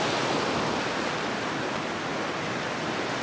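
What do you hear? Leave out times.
Steady outdoor noise with a few faint high chirps.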